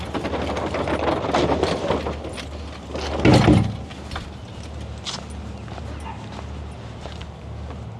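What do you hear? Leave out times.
Aluminium-tube beach cart being wheeled and lifted onto a pickup truck.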